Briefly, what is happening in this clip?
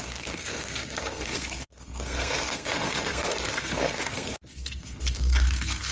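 Blocks of gym chalk crushed and crumbled in the hands.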